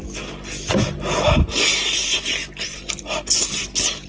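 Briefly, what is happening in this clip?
Close-up sounds of eating braised meat off the bone by hand: wet chewing and slurping, with many short clicks and bits of tearing throughout.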